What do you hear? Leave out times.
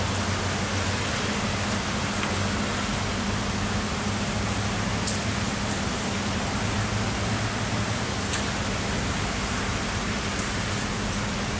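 Heavy rain falling steadily, with a few sharp taps of drops striking a nearby surface scattered through it. A faint steady low hum sits underneath.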